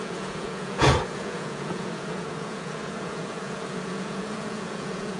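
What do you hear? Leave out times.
A colony of Asian honey bees (Apis cerana) humming steadily in an opened wall-cavity hive.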